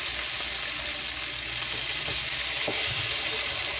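Spiced fish pieces shallow-frying in hot oil in a nonstick pan: a steady, high sizzle, with a couple of light taps from a plastic spatula turning the fish about two and three seconds in.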